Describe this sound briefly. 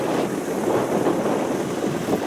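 Strong mountain wind buffeting the camera microphone, a loud, gusting rumble with no engine or voice in it.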